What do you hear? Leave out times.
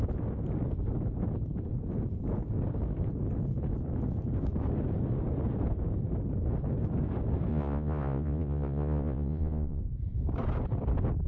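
Wind buffeting a body-worn camera's microphone while running.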